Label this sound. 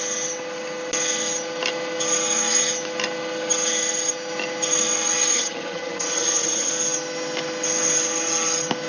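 hand tool on wood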